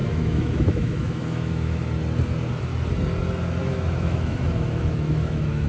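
Side-by-side UTV's engine running steadily as the machine drives over slickrock, heard from inside the open cab.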